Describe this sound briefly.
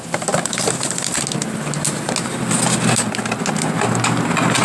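Foil trading-card pack wrappers crinkling and clicking as a stack of packs is pulled from the box and handled.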